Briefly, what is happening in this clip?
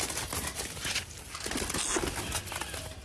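Domestic pigeons cooing in a wire loft.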